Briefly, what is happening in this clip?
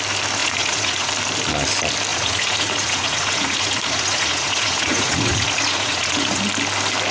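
Tofu bacem deep-frying in hot oil in a pan: a steady sizzle, with a few sharp clicks of a slotted metal spatula against the pan as the pieces are turned.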